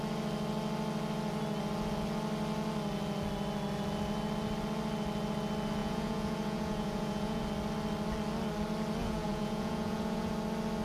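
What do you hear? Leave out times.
Quadcopter drone's rotors humming steadily.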